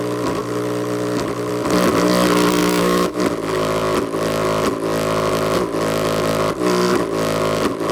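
Bass test track played very loud through a JBL Charge Bluetooth speaker with its passive radiator pumping, the sound heavily driven and buzzing, with deep bass notes that dip and slide in pitch about once a second.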